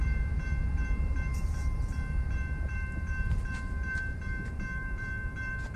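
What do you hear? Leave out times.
A loaded tank-car freight train rolling past at a grade crossing.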